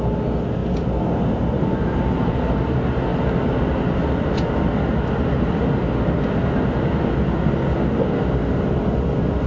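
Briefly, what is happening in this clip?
Keikyū 2100 series electric train heard from inside the passenger car while running: a steady rumble of wheels and running gear on the track, with faint steady tones under it.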